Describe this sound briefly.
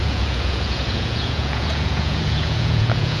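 Vehicle engine and road noise while driving along a highway, the low engine hum shifting in pitch a few times. A box truck passes close alongside.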